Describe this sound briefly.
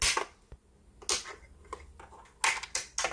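Typing on an aigo A100 mechanical keyboard.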